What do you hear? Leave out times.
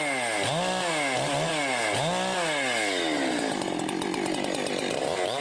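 Husqvarna 385XP two-stroke chainsaw with a modified muffler, running free out of the wood.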